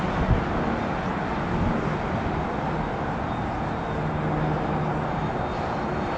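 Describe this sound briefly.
Jet airliner engines running loudly with a deep rumble and a thin steady whine.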